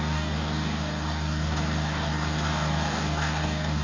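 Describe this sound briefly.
Ride-on deep drill aerator's engine running steadily at a constant speed, with no change in pitch.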